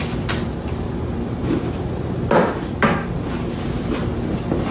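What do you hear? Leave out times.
A plate set down on a hard coffee-table top.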